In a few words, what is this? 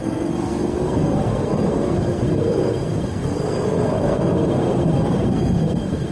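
thunder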